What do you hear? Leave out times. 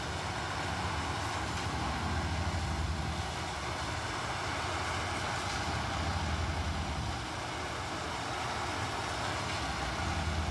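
Plasser & Theurer 08-32 U ballast tamping machine at work.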